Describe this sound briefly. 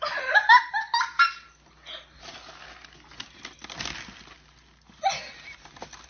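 Cat yowling and meowing.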